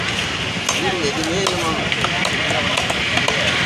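Knife chopping fish on a wooden tree-trunk chopping block: about six sharp strikes, irregularly spaced, roughly every half second to a second.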